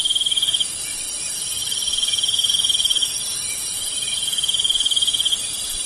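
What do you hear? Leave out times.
Night crickets chirping.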